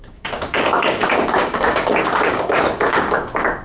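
Audience applause, many hands clapping in an irregular patter. It starts about half a second in and stops just before the end.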